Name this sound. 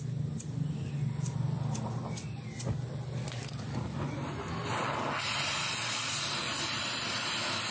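gas torch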